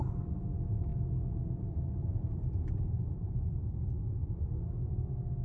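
Lamborghini Urus S's twin-turbo V8 and road noise heard from inside the cabin while driving, a steady low rumble with a faint engine tone above it.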